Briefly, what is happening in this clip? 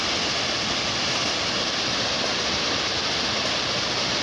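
Stone crushing plant running: a loud, steady noise of machinery and stone with no distinct rhythm.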